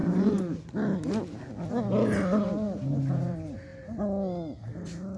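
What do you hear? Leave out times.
Beagle puppies growling and whining as they play tug-of-war, a quick run of short, wavering growls one after another.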